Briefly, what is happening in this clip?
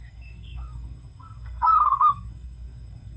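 Zebra dove cooing.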